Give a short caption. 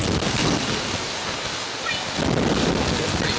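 Wind gusting against an outdoor microphone.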